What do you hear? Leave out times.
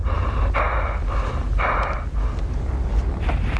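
Horror film trailer soundtrack.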